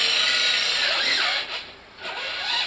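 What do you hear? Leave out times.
Electric drive motors of a homemade ride-on robot built from an infant seat, whining as it drives and turns, the pitch rising and falling with speed.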